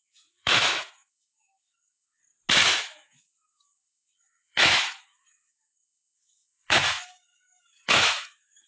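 A dog barking five times, single sharp barks spaced about two seconds apart.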